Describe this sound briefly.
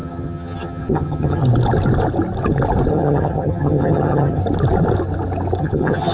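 Scuba diver breathing through a regulator underwater.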